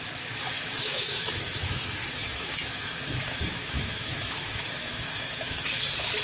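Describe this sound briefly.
Tap water running into a bathroom sink as it fills, with hands swishing in the water and a few small splashes and clicks.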